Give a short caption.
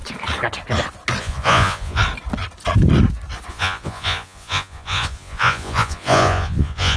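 A dog panting hard in quick, irregular breaths while tugging on a plastic ring toy.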